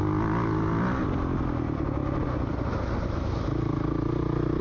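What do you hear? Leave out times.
Off-road dirt bike engine running hard, its pitch rising and falling as the throttle is worked, with occasional knocks and clatter.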